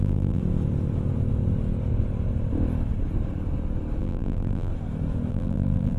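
Yamaha WR155R's single-cylinder engine running steadily while the motorcycle is ridden along the road, its note changing briefly about two and a half seconds in.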